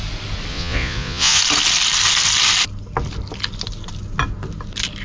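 Lentil-and-prawn fritters sizzling as they shallow-fry in hot oil in a pan. The sizzle gets much louder for about a second and a half in the middle, then gives way to soft scattered clicks and rustles of hands peeling boiled potatoes.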